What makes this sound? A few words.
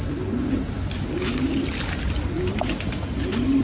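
pigeon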